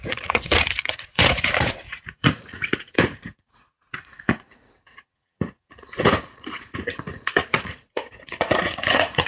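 Plastic VHS cases being handled: irregular crinkling, rustling and clattering of plastic, with a lull in the middle.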